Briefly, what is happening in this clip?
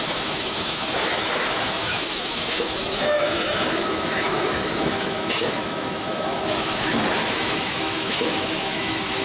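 Factory-floor noise of a car body-shop line with ABB industrial robots working: a loud, steady hiss and machine hum with several steady whining tones, broken by occasional sharp clanks.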